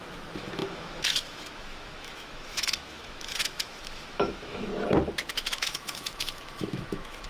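Irregular taps, clicks and scrapes of hands preparing vegetables, with a quick run of small clicks about five seconds in.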